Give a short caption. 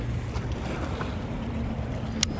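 Wind rumbling on the microphone over water lapping against shoreline rocks, with a few faint clicks.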